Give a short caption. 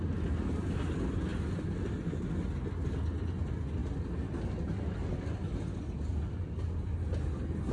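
A Norfolk Southern freight train passing close by: six-axle diesel locomotives rumbling past.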